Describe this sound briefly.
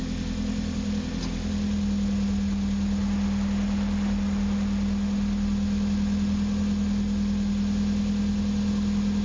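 Hyundai Genesis Coupe 2.0T's turbocharged four-cylinder engine starting.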